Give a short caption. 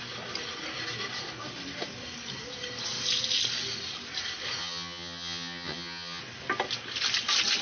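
Water running from a garden hose while dishes are rinsed under it, with scattered clinks of glasses and mugs.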